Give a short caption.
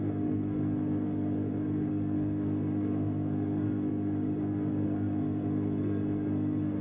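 Airbus A330-200 jet engines and airflow heard inside the passenger cabin during the climb after takeoff: a steady drone with a strong low hum.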